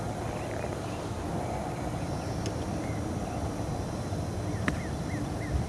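Steady low outdoor background rumble. About four and a half seconds in comes a single sharp click of a golf club chipping the ball, followed at once by a bird calling a quick run of short descending chirps, several a second.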